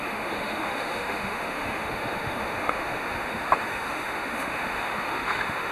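Steady outdoor rushing noise, with a few short clicks about three and four seconds in.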